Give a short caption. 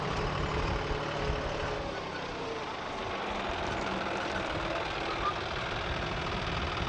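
John Deere 5104 tractor's three-cylinder diesel engine running steadily.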